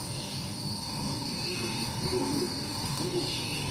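Outdoor forest ambience: a steady high insect drone, with a few faint low sounds about halfway through.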